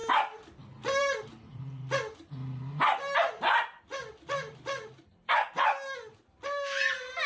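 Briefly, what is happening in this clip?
A party blower tooted again and again in short buzzy notes, and a dog barking back at it.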